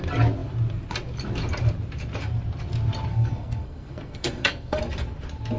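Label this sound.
cable handling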